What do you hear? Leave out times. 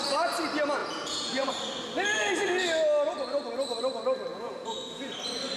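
Players' and spectators' voices calling out across a basketball gym during a dead ball, with sneaker squeaks on the court floor and a few ball bounces.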